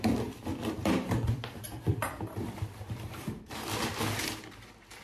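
A box being pulled open and its packaging handled: a series of scrapes, rubs and knocks, with a longer rush of rubbing around three and a half seconds in.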